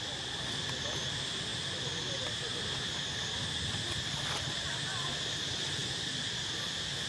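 Steady high-pitched insect chorus, a continuous drone that doesn't change, with a few short chirping calls near the end.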